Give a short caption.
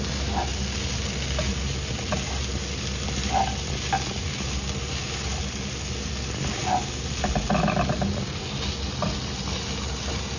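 Shrimp fried rice sizzling in a nonstick frying pan as it is stirred and tossed with plastic tongs, with occasional light scrapes and clicks of the tongs against the pan.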